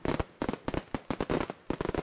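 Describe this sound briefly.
Fireworks display.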